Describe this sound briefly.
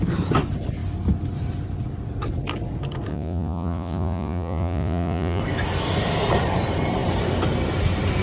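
Ride-on floor scrubber running as it drives down a store aisle: a steady motor and vacuum hum that grows louder.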